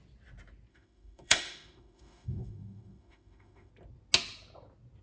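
Two sharp clicks from the side buttons of an IKEA Obegränsad record player being pressed, nearly three seconds apart, with a brief low rumble between them.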